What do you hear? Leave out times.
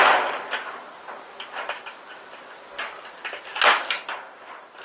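Hand staple gun firing staples to fix welded wire mesh onto a timber frame.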